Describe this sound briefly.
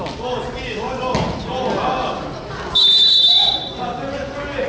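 Basketball bouncing on a gym floor among shouting voices, with a referee's whistle blown loud.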